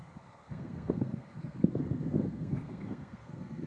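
Wind buffeting the camera microphone: an uneven, gusty low rumble that drops away briefly about half a second in, then picks up again.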